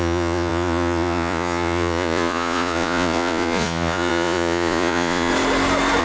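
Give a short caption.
Honda ST1300 Pan European's V4 engine heard from a microphone under the seat, pulling hard as the motorcycle accelerates up through the gears.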